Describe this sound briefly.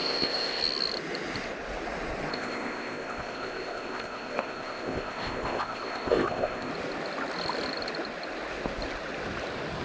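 Spinning fishing reel cranked by hand, retrieving line, over the rush of river water.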